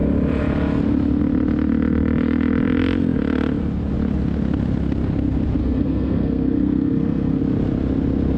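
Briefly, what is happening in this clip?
Motorcycle engines running as a group of bikes rides together, heard from close on one of the bikes, with a steady low rumble.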